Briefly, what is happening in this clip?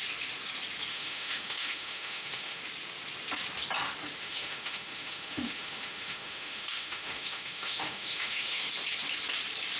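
Pork ribs sizzling as they fry in a frying pan, with frequent clicks and scrapes from a spatula stirring and turning them in the pan.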